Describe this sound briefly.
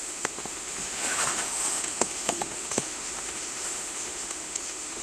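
A steady high-pitched drone of insects, with scattered light clicks and taps.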